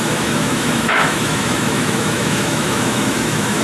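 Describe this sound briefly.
Steady outdoor background noise with three short, sharp knocks.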